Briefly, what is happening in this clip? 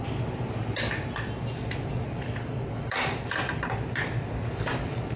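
Scattered light clicks and knocks of metal parts: an e-bike hub-motor wheel, with its brake disc, being manoeuvred by hand so its axle seats in the fork's dropout slots. Under them runs a steady low hum.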